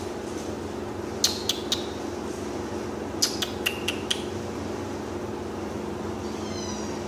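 Thin plastic bag crackling as a cat moves inside it: a few sharp crackles in two short clusters over a steady background hum.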